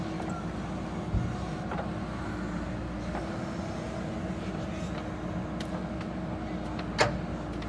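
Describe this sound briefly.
JCB 3DX backhoe loader's diesel engine running steadily under hydraulic load, a constant drone with a held hum, while it swings and digs soil.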